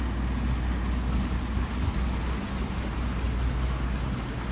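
Small yacht's engine running steadily as it comes alongside a quay: a low hum under a steady hiss.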